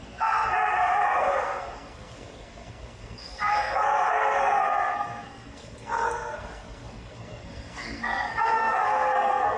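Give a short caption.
Kennel dogs barking: short barks in quick runs.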